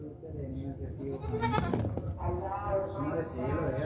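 Nagra goat kids bleating, several wavering calls one after another, with a few sharp knocks about two seconds in.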